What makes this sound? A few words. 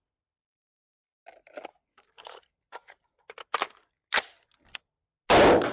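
gunshot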